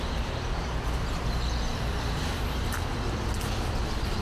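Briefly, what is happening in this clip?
Wind rumbling on a phone's microphone: a steady, low, fluttering rumble.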